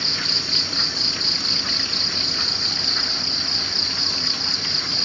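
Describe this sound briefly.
Steady chorus of insects: a continuous high-pitched shrill with a very fast pulse.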